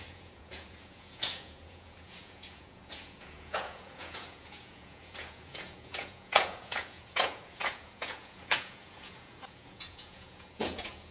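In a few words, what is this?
footsteps, tap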